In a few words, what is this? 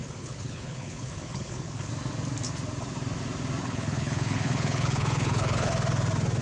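vehicle engine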